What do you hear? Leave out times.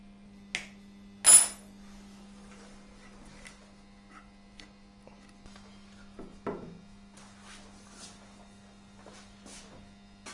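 Scattered small clicks and knocks of tools and objects being handled at a workbench.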